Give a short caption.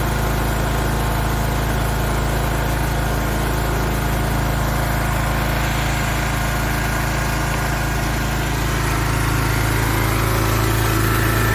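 Ford LGT165 garden tractor's 16-horsepower Kohler engine running steadily.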